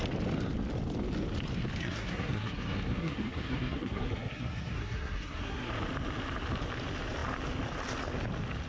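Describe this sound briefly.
Wind buffeting the microphone while a mountain bike rolls at speed down a dirt trail and out onto a gravel road, its tyres rumbling steadily, with a couple of short knocks from the bike.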